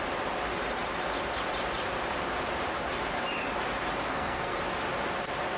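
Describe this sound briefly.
Steady rush of a flowing river.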